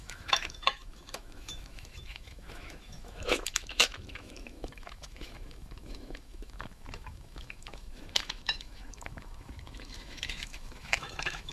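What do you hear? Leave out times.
Large red prawns being peeled and eaten close to the microphone: shells cracking and crunching under fingers and teeth, mixed with chewing. It comes as irregular crackles and clicks throughout, some louder bites standing out.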